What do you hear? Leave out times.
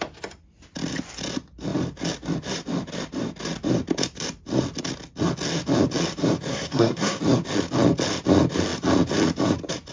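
Japanese handsaw cutting through thin walnut kumiko strips, quick rasping strokes.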